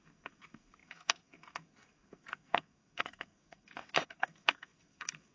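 Light, irregular clicks and taps from hands working on a stopped Husqvarna 353 chainsaw, a few each second with no engine running. The loudest click comes near the end.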